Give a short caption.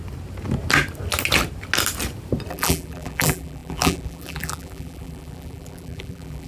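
Hands kneading and squeezing thick glossy slime, making sharp, sticky pops and clicks in irregular runs, with short pauses between the handfuls.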